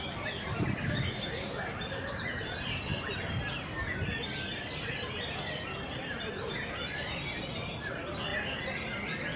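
White-rumped shamas (murai batu) singing in contest: a dense, unbroken run of overlapping quick whistles, trills and chatter from several caged birds at once.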